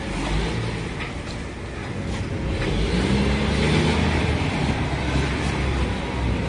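Boat engine running with a low rumble, growing louder about three seconds in as it is throttled up.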